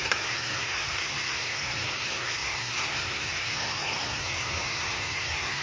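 Purple yard-long beans frying in a hot wok, giving a steady sizzling hiss. A couple of light clicks come just after the start.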